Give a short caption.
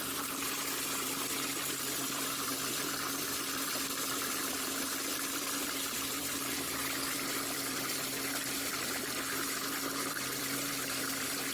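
Waste water from a Bestway sand filter's flushing pours from a hose into a half-full plastic tub, a steady splashing gush over the low hum of the filter pump.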